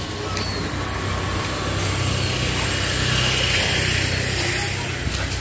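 An engine running steadily, growing louder about one and a half seconds in and easing off toward the end.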